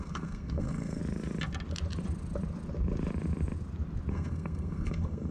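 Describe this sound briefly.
Domestic cat purring steadily while being stroked.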